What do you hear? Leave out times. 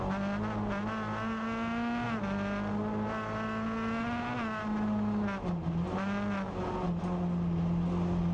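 Onboard sound from inside a folkrace car's cabin: the engine runs hard, its note climbing and dropping again and again as the car accelerates and lifts around the track.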